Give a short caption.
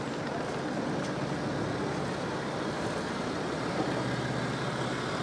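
City street ambience dominated by steady motor traffic.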